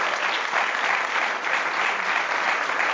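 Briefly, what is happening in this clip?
Audience applause, with hands clapping densely.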